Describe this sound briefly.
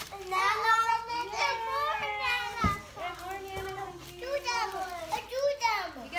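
Young children's excited voices: overlapping high-pitched calls, squeals and drawn-out shouts with no clear words.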